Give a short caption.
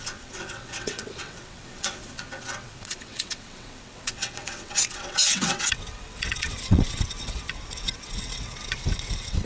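Irregular metallic clicks and taps of a hand tool working a worm-drive hose clamp tight around the exhaust pipe joint.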